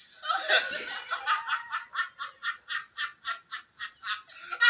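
A woman laughing in a long run of short, evenly spaced laughs, about three or four a second.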